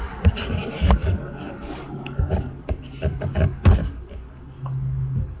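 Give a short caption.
Handling noise from a handheld camera: rubbing and scraping with scattered knocks and clicks, over a low hum.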